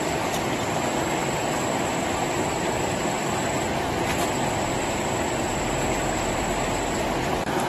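Steady outdoor background noise: an even hiss with no distinct events in it.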